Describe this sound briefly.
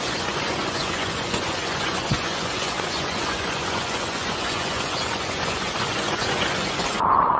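Rain falling in a steady hiss.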